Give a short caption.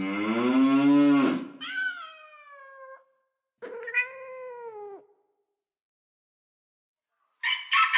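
A series of different animal calls edited one after another with short gaps. It opens with a cow's low mooing call, rising in pitch.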